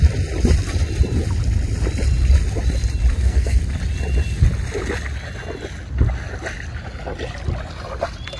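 Wading steps through shallow floodwater, water sloshing and splashing around the legs, with wind rumbling on the microphone, strongest in the first half.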